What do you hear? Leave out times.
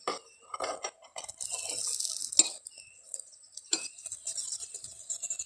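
A metal spoon clinking and scraping against a chapati in a cast-iron pan as oil is spread over it, in many short irregular strikes.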